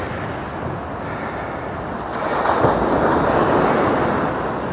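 Sea surf washing on the beach, with wind on the microphone. A wave surges louder about halfway through, with a brief knock near its start.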